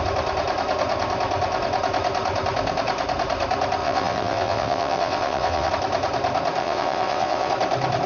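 CNY E960 multifunction embroidery/sewing machine sewing an automatic buttonhole stitch, running with a rapid, even rhythm of stitches.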